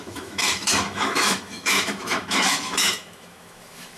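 Kitchen knife being sharpened on a honing steel: about eight quick metal-on-metal strokes that stop about three seconds in.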